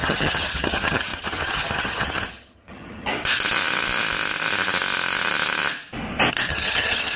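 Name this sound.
welder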